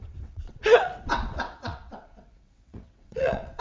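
A man laughing hard in short, breathy bursts that die away a couple of seconds in, then start up again near the end.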